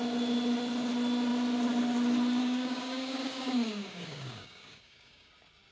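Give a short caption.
Electric concrete needle vibrator running with a steady, loud hum and whine as it compacts freshly poured concrete in a column form.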